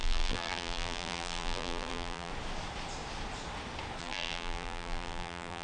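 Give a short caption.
Handling noise close to the microphone.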